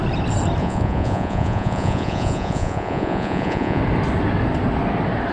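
Steady low rumble with a few light clicks.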